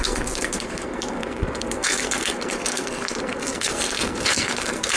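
Foil wrapper of a Pokémon booster pack crinkling as it is pulled open by hand: soft, irregular crackles that get busier about halfway through.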